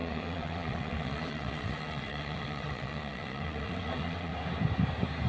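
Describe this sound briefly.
Diesel engine of a JCB excavator running steadily under working load.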